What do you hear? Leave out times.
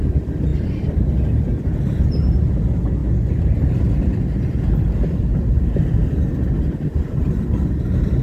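Freight cars rolling past: a steady low rumble of steel wheels on rail.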